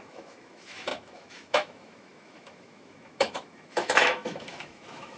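Scattered clicks and light knocks of a plastic laptop case being handled: the back cover panel pressed home, then the laptop picked up and turned over, with a cluster of louder knocks about three and a half seconds in.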